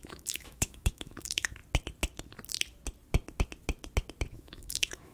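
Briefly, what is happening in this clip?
Close-miked ASMR mouth sounds: a dense run of quick wet clicks and pops from the lips and tongue, with a few short breathy hisses.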